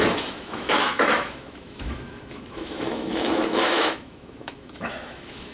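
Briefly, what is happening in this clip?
Breakfast-table handling noises: a run of knocks and clatters of a bowl, cup, cereal box and milk carton set down and moved on a wooden table.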